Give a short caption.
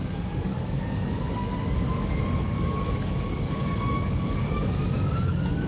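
Jet airliner engines spooling up for takeoff.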